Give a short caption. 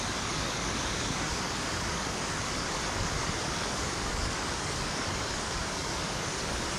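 Steady rushing roar of a waterfall in spate, swollen by heavy rain.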